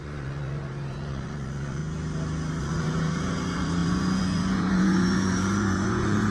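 Engine of a pulling vehicle under heavy load, getting steadily louder as its pitch slowly climbs, with a thin high whine rising over it. It cuts in after a brief dropout near the start.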